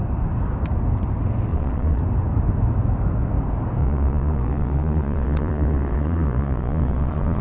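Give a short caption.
Steady outdoor background noise: a low rumble and hiss with no distinct events, and faint steady high tones above it.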